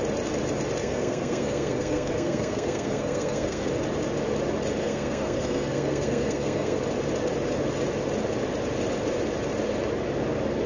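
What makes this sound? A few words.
welding arc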